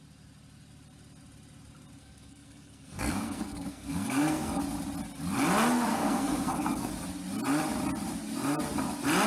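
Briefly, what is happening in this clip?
Porsche Cayman GT4's 3.8-litre flat-six through EVOX ValveTronic stainless mufflers.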